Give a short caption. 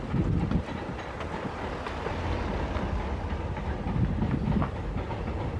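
Subway train running on the track, its wheels knocking irregularly over rail joints with a steady rumble underneath.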